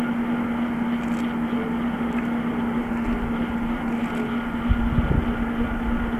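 Steady mechanical hum holding one constant low tone, like a running fan or appliance motor. A few low bumps come about four and a half seconds in.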